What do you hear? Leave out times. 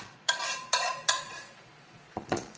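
A metal utensil clinking against dishes while food is plated.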